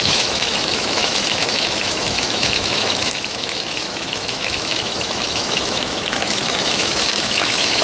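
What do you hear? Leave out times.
Food sizzling in a frying pan over a small camp fire, a steady hiss that breaks off and resumes abruptly several times, with a few light clicks.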